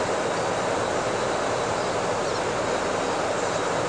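Steady outdoor background noise, an even low rumble with no distinct events.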